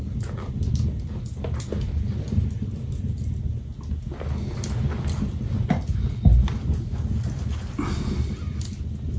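Hand saddle-stitching leather with two needles: scattered soft clicks and rustles as the needles and thread are pushed and drawn through the leather, over a steady low hum, with a single thump a little past five and a half seconds in.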